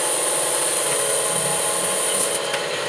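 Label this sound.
air gun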